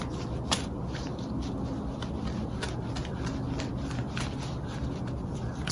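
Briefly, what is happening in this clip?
A deck of cards shuffled in the hands: a quiet run of soft riffling clicks as the cards slide and tap against each other.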